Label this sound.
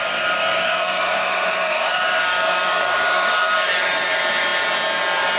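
air pump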